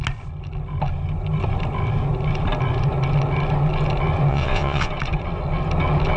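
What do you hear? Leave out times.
Riding an electric mountain bike: a steady low rumble of wind on the camera microphone and tyre noise, broken by many sharp clicks and rattles as the bike goes over bumps in the road.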